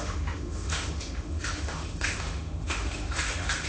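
Water splashing and sloshing in a small inflatable paddling pool as a child moves her hands through it, in short irregular splashes over a steady low hum.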